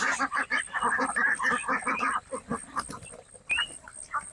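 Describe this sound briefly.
A flock of domestic ducks quacking in a rapid, clamouring chorus, coming in two bouts.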